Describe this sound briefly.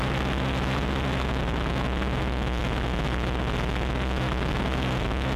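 Motor scooter engine running steadily at a constant cruising speed, loud and close, with a dense rushing noise over it.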